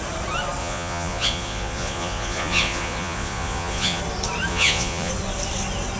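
Small birds chirping: a handful of short, sharp chirps that each sweep upward in pitch, scattered a second or so apart, with the loudest one about four and a half seconds in.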